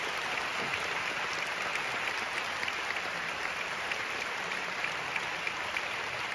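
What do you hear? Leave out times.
Audience applauding steadily throughout.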